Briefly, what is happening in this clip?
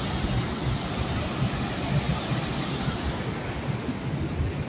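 Water overflowing a small dam's concrete spillway and rushing down a rocky stream bed, a full reservoir spilling over.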